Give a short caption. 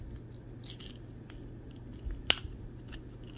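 Hard plastic clicks from a Burger King Mewtwo toy figure as its moving parts are worked by hand to try its light-up feature: a few scattered clicks.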